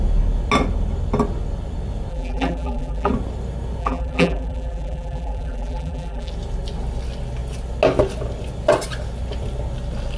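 Scattered clinks and knocks of metal cookware on a gas stove's grate, a small frying pan being handled and set down, with the two loudest knocks about seven and a half and eight and a half seconds in.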